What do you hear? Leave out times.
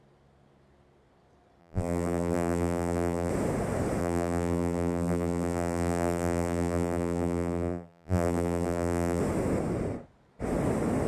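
Hot-air balloon's propane burner firing in three blasts.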